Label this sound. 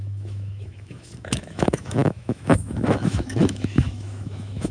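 handling noise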